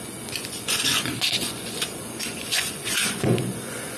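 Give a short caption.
Hands taking sliced cheese and ham from a cling-film-wrapped foam tray and laying them in an aluminium baking pan: a string of light rustles and clicks.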